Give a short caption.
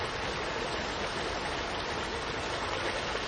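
Waterfall: water rushing steadily without a break.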